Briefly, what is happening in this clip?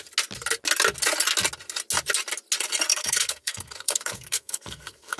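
Old wood inside an opened wall cracking, snapping and knocking as pieces are broken and pulled out by hand, with debris rattling.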